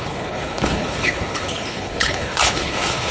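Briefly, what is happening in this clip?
Badminton rackets striking a shuttlecock in a practice rally: about four sharp hits, with thuds of players' footwork and short shoe squeaks on the court mat.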